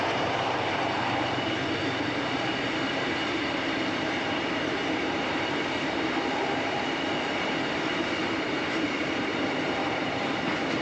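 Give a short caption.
Diesel freight locomotives hauling a train of tank wagons, their engines running with a steady low hum.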